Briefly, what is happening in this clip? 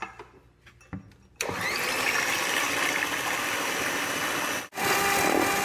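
A few light knocks.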